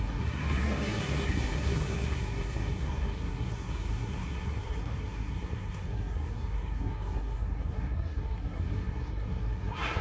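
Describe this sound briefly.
Diesel-electric locomotive D19E approaching.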